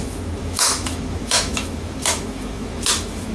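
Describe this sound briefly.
Hamburg-steak meat mixture being tossed from palm to palm to knock the air out of the patty.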